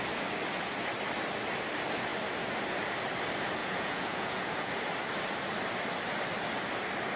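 Steady, loud rushing of water from rain and floodwater, an even hiss that cuts off abruptly at the end.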